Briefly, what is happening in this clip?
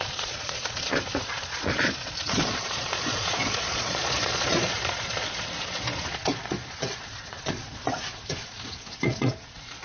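Hot oil sizzling in an iron kadai as pieces of rohu fish fry, and later sliced onion and garlic, with occasional sharp clicks and scrapes of the spatula on the pan.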